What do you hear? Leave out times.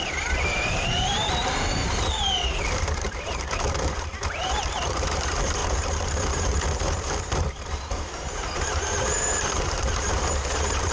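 Traxxas RC car's motor whining up and down in pitch as it speeds up and slows, several times, over a constant heavy low rumble of the car vibrating as it runs.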